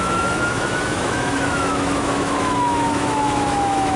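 Police car siren in wail mode, one slow cycle: the pitch rises for about two seconds, falls slowly, and starts climbing again at the very end. Steady road and engine noise of the pursuing cruiser lies under it, with a faint low steady tone joining about halfway through.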